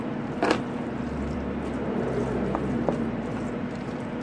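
A spoon stirring rice soaked in blood in a foil tray: soft, wet squishing with a few sharp clicks of the spoon against the foil, over a steady low hum.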